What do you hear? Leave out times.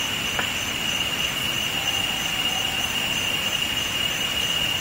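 Rainforest insects.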